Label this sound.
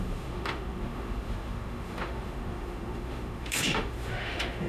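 ratchet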